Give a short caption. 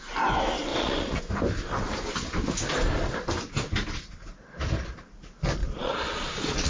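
Hard breathing and panting with scuffing, scraping and knocking of hands, boots and clothing on rock as a person scrambles through a tight mine passage.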